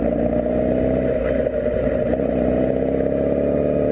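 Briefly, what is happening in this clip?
Kawasaki ZX-6R inline-four motorcycle engine heard onboard while riding.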